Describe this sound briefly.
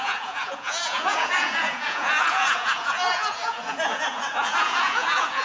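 A group of adults laughing together without a break, many voices overlapping, in a laughter-yoga exercise.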